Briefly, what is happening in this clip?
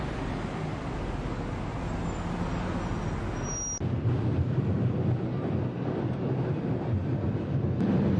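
A tram running, heard from on board as a steady rumble of wheels and street noise.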